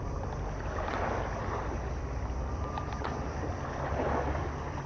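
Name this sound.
fishing line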